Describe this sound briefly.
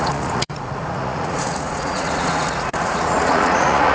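Electric soldering gun humming steadily as its tip heats flux-coated wires.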